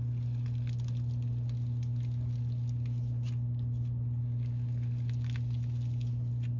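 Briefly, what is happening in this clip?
Hands stretching, folding and squishing a somewhat overactivated gray slime jam-packed with foam beads, bingzu beads and glitter, giving many small clicks and crackles. A loud steady low hum runs underneath.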